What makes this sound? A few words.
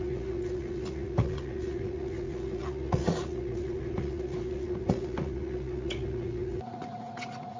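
spatula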